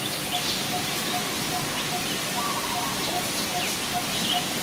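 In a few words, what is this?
bird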